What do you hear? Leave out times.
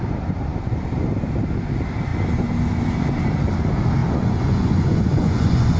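Jet engines of a twin-engine widebody airliner running at high power on the runway: a deep rumble that grows louder.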